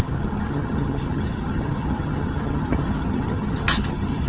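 Steady low rumble of a car's engine and tyres on a wet road, heard inside the moving car, with one short sharp tick about four seconds in.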